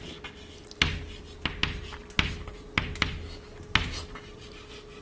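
Chalk writing on a chalkboard: several sharp taps and short scratches as letters are written, with a faint steady hum underneath.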